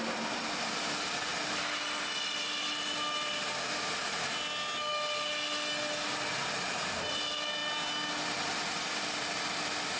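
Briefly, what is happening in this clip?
Three-spindle CNC router carving a wooden door panel: a steady hiss of cutting and dust extraction.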